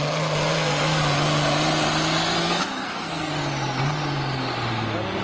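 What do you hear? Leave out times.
Turbocharged diesel engine of an International pulling tractor running hard at a steady pitch under full load with the sled.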